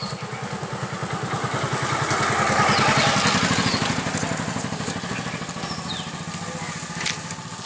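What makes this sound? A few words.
vehicle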